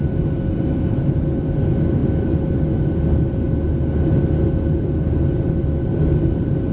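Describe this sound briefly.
Boeing 737-800's CFM56-7B turbofan engines and airflow heard inside the passenger cabin during the climb-out: a steady, loud rumble with two steady whining tones above it.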